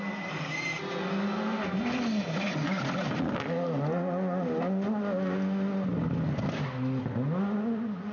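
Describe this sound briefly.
Škoda Fabia Rally2 rally car's turbocharged four-cylinder engine revving hard, its pitch climbing and dropping over and over through gear changes, with the tyres sliding and scrabbling on loose gravel.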